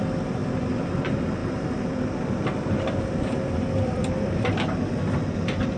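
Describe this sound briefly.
Diesel engines of a Mahindra 475 DI tractor and a JCB 3DX backhoe loader running steadily, with a wavering drone through them. A few short knocks and clanks come as the backhoe bucket tips soil into the steel tractor trolley.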